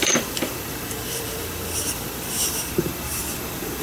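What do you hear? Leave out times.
Hands handling a small finished wooden bowl.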